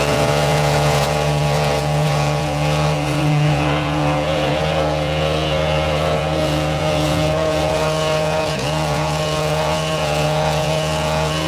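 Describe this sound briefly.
Gas-powered long-reach hedge trimmer running steadily at high speed. Its engine pitch dips briefly a couple of times as the blades work through the hedge.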